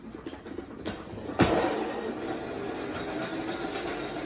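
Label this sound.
toy car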